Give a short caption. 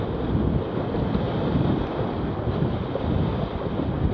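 Whitewater rapids rushing and churning around a kayak, with the paddle splashing through the water and wind buffeting the microphone in a steady loud roar.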